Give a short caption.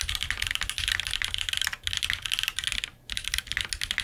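Fast typing on a custom TKL mechanical keyboard with Krytox 205g0-lubed Alpaca V2 linear switches on a 1.5 mm POM plate, in runs of rapid key presses broken by short pauses. The bottom-out is soft and lower pitched, from the flexing POM plate.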